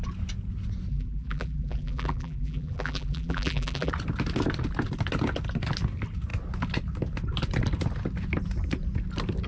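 Irregular rapid clicks and taps, thickest around the middle, over the steady low hum of a boat's engine.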